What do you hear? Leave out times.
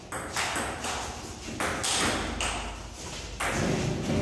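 Table tennis rallies: the ball clicking sharply off the paddles and the table in quick back-and-forth hits, with voices in the room between points.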